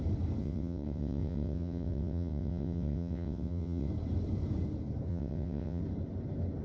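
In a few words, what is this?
car wash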